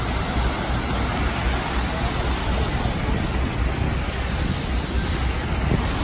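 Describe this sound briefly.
Wind rumbling on a handheld phone's microphone over city street traffic noise.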